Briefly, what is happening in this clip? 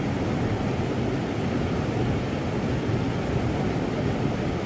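Mountain stream water rushing and churning over large rock slabs in a small cascade.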